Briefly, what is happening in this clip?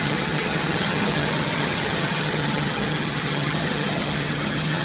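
Several small go-kart engines running as the karts lap the track.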